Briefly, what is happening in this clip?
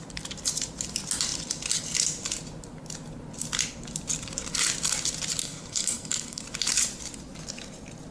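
Plastic-foil booster pack wrapper being torn open and crinkled by hand.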